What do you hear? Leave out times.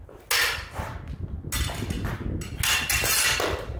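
Steel HEMA training sabres clashing in sparring.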